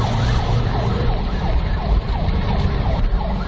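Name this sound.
police siren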